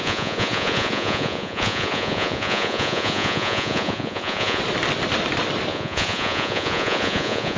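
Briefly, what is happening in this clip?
Aerial fireworks bursting.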